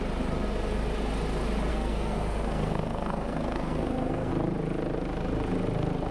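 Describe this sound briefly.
Air ambulance helicopter flying low overhead, its engine and rotor sound loud and steady.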